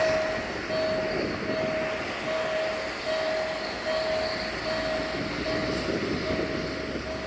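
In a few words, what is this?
level crossing signal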